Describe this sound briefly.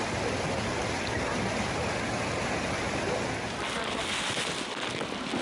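Fast, churning river water rushing steadily.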